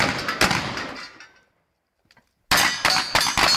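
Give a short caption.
Rapid gunfire from cowboy action firearms, with bullets clanging and ringing off steel targets, in a string of bursts separated by short pauses; one plate rings on with a fading tone after the first burst.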